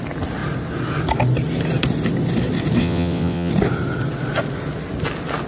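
Crickets chirring steadily, high-pitched, with a couple of soft clicks around one and a half and three and a half seconds in.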